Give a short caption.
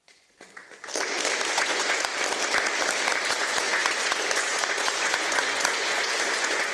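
Audience applauding.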